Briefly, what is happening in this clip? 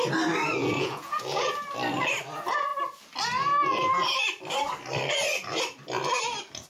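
Pet pig calling almost without pause, its calls rising and falling in pitch.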